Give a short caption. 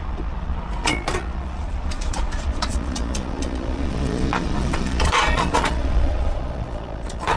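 Hands handling the plastic air-filter housing and cover on a Briggs & Stratton Vanguard 23 hp engine: a string of clicks, knocks and plastic rattles.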